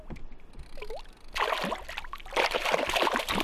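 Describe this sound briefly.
Hooked trout splashing at the lake surface while being played on a line.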